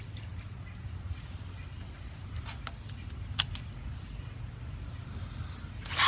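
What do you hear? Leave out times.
Baitcasting reel being wound in.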